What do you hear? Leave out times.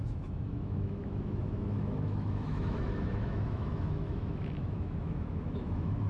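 Steady road traffic passing close by.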